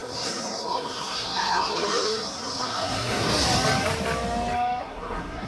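Race car engines on a circuit: several cars passing in turn, their engine notes overlapping and gliding up and down in pitch as they accelerate. A heavier, rougher low rumble comes in a little over halfway through as a car comes closer.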